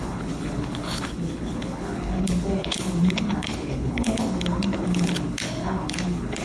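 Plastic single-serving mixed-nut pouch being crinkled and torn open by hand, with a run of sharp crackles starting about two seconds in.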